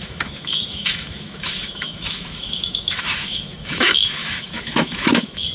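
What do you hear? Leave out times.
Insects chirring steadily in a continuous high-pitched drone. Scattered clicks and knocks from camp gear being handled come over it.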